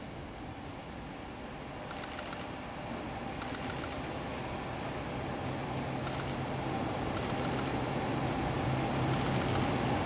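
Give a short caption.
EF65 electric locomotive hauling a rake of 12-series passenger coaches, approaching and rolling past as it arrives at a station.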